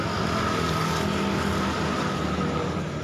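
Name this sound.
engine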